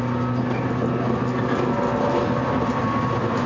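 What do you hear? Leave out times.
Electric train running along the track, heard from the cab.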